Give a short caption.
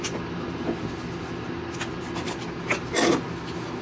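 Foam tape being handled, peeled and pressed into a painted heater-core housing: soft rubbing with many small ticks.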